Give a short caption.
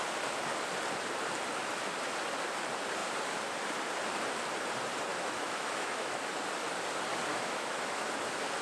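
Fast-flowing river water rushing over rocks in a steady, continuous churn.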